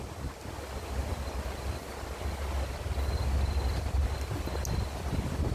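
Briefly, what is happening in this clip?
Strong wind buffeting the microphone.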